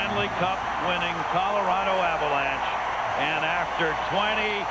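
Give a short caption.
Television hockey play-by-play commentator talking over a cheering arena crowd during a Stanley Cup celebration, heard at a low level as playback from the clip being watched.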